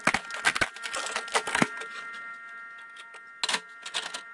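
Light clicks and taps of a screwdriver working on the metal casing of a computer DVD drive being taken apart: a quick run of clicks in the first two seconds, then a few isolated ones near the end.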